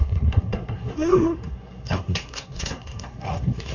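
Slime being pressed, pulled and squeezed by hands on a metal tabletop: a continuous run of small sticky clicks and squelches with soft knocks. A brief child's voice sounds about a second in.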